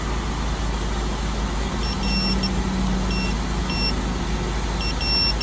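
Buick LeSabre's 3.8-litre V6 idling with a steady low rumble. Faint short high-pitched beeps come and go from about one and a half seconds in.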